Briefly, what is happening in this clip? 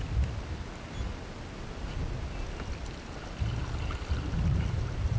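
Stand-up paddleboard paddle dipping and pulling through calm water, a few strokes with splashing and water trickling off the blade, over a low, uneven rumble.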